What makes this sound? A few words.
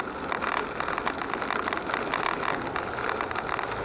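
bicycle tyres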